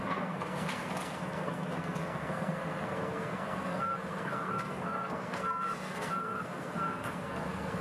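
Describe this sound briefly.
Large tracked demolition excavator's diesel engine running steadily.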